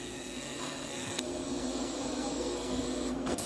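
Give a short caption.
TIG welding arc tacking steel at about 120 amps: a steady hum with a faint whine.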